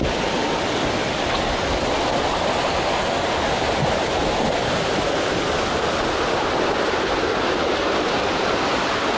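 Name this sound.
waterfall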